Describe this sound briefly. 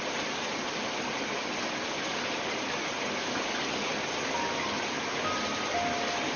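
Shower spray running steadily onto hands and the floor: an even rush of falling water.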